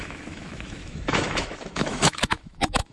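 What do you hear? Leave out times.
Mountain bike running down a dirt trail with tyre rumble and wind noise.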